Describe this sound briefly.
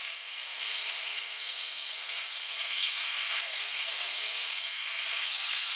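Benchtop table saw running and ripping thin wood strips.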